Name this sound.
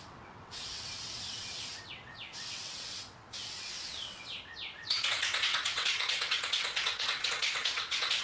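spray can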